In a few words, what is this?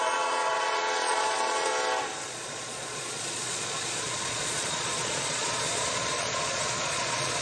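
train horn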